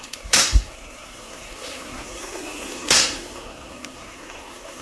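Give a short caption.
Gunshots fired one at a time at irregular intervals, about twenty sharp cracks in all, some in quick pairs, each with a short room echo.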